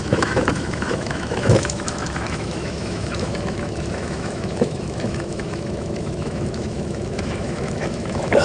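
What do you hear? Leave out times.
Small trickling water sounds and handling knocks on a plastic kayak hull as a weakfish wedged beside the seat is worked free by hand.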